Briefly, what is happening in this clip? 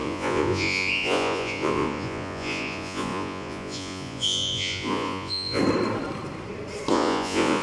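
A frontón rally with a tennis ball.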